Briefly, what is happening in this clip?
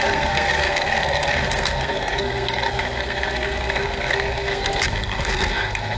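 Polaris RZR side-by-side's engine running at low trail speed, heard from inside the open cab, its low note shifting with the throttle. Scattered rattles and knocks of the machine over rough ground come through.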